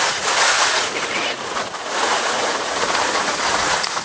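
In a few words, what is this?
skis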